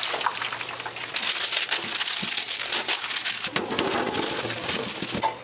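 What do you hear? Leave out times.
Battered food deep-frying in a commercial fryer, the hot oil sizzling with a steady hiss.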